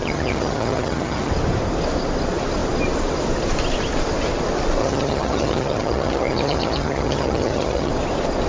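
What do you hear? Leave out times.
Wind blowing across an open field, rising in gusts a few times, with small birds chirping and trilling briefly here and there.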